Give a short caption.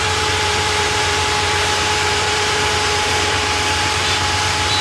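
Kubota ER448 rice combine harvester running while it cuts rice: a steady diesel engine drone with a few steady whining tones above it from the machinery.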